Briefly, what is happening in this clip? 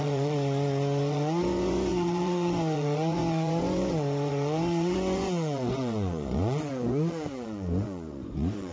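Two-stroke gas chainsaw running at high revs while cutting through a tree trunk, its engine pitch wavering as the chain loads up in the wood.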